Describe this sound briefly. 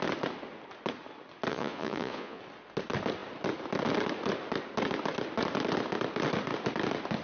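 Fireworks display.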